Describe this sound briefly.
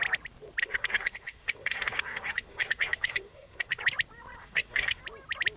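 Rain quail calling over and over: quick clusters of sharp, high notes repeated with short gaps, a quail-call lure recording used to draw birds to the nets.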